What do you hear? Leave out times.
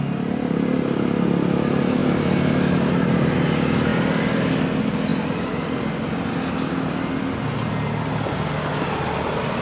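Small engines running at the harbourside, revving up and down several times, their pitch dipping and climbing, over a steady low hum.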